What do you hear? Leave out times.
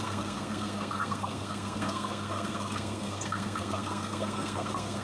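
Steady trickling and bubbling water from an air-driven aquarium sponge filter, over a steady low hum.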